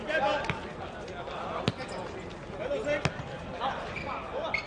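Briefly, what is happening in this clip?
A football kicked on a hard court: several sharp thuds.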